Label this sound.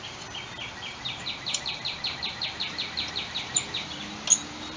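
birds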